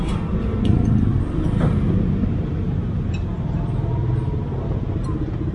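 Street traffic running steadily past, mostly motor vehicles, with a few short clicks scattered through.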